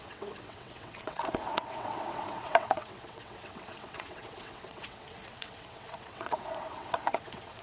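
Norrbottenspets puppies' paws pattering and scuffling on wood-chip ground, with scattered small clicks and two sharper taps about one and a half and two and a half seconds in.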